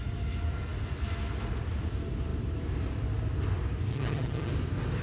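Jet airliner's engines running loud and steady, a broad rumble with a faint whine on top.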